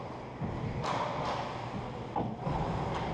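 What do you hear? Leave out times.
Ice hockey play around the net: a steady scraping rumble of skates on the ice, with about five sharp clacks of sticks and puck.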